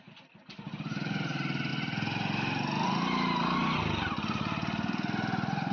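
Hero motorcycle's small single-cylinder engine starting up about half a second in, then running and revving as the bike pulls away, loudest in the middle and easing off near the end.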